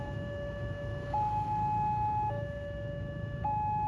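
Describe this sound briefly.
Railway level-crossing warning alarm sounding a two-tone hi-lo signal.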